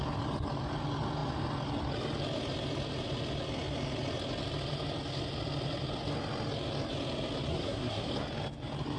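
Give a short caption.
Handheld gas blowtorch burning a steady flame against a pine bowl on a lathe.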